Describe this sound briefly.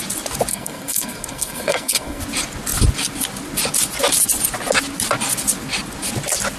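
Strips of paper being handled and stuck down with sticky tape on a card.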